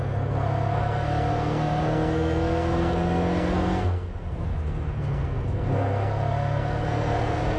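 Race car engine heard from inside the cockpit, running hard with its pitch slowly climbing. The pull breaks off about four seconds in, then picks up and climbs again about a second and a half later.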